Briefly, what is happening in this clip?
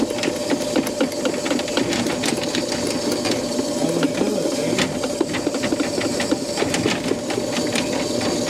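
Ridgid K9-204 FlexShaft drain cleaning machine running, its drill-spun cable turning inside a clogged kitchen sink drain pipe: a steady motor whine with a constant rapid rattle and knocking of the cable against the pipe.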